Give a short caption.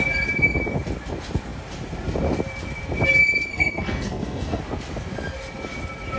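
Container-laden freight wagons rolling past.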